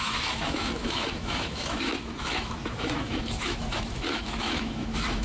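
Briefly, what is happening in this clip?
Close-miked biting and chewing of a lump of freezer frost: dense, continuous crackling crunches, some bites louder than others.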